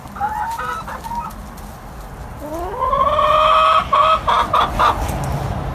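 Hen clucking softly, then a long call about two and a half seconds in that rises in pitch, holds, and breaks into a few short clucks.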